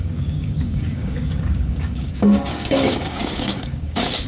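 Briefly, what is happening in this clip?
Stainless steel spoons and forks clinking against one another as a hand sorts through a pile of them in a plastic colander.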